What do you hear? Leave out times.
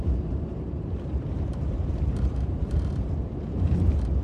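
Inside a moving vehicle's cabin on a snow-covered road: a steady low rumble of engine and tyre noise.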